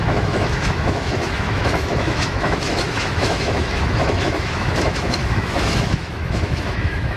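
Stainless-steel passenger carriages rolling past on the rails, their wheels clicking rhythmically over the rail joints over a steady rumble. The clicking thins out and the sound drops away about six seconds in as the last carriage goes by.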